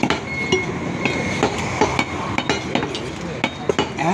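Irregular sharp knocks of cleavers striking beef on wooden chopping blocks, mixed with metallic clinks of blade on metal, about two or three a second.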